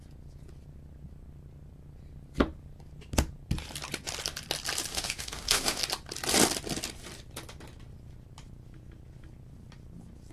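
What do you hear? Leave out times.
A 2019 Topps Update baseball-card pack being torn open.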